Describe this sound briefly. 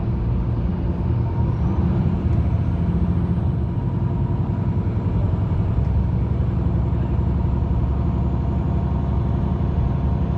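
Onboard sound of a MAN NL323F city bus with a MAN D2066 six-cylinder diesel and ZF EcoLife automatic gearbox, pulling away and running along at a steady pace.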